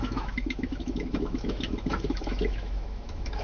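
Water starting to gush from the caravan's hot tap and shower into the plastic basin about three seconds in, once the tap is opened and its microswitch sets the water pump going. Before that there is only a faint, irregular patter.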